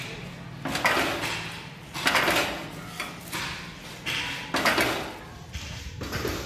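Stainless steel strips being spot-welded onto a round stainless disc on a pedestal spot welder. There are about six sharp, crackling bursts, roughly one every second, with metal clatter, over a steady low hum.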